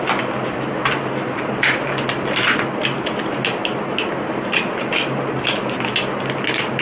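Handling noise as a coiled USB cable is lifted out of a cardboard phone box compartment: scattered light clicks and crinkles of cardboard and cable, with a louder click about one and a half seconds in, over a faint steady low hum.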